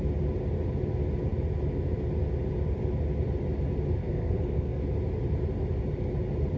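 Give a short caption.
Car idling at a standstill, heard from inside the cabin: a steady low rumble with a faint constant hum over it.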